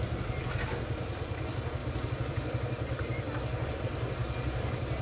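A steady, fast low throb like an idling engine, under the sizzle of a large egg-filled fried bread cooking in a pan of deep oil.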